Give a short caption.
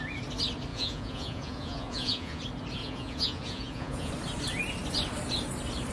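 Small birds chirping over and over, with chickens clucking at times, over a steady low hum.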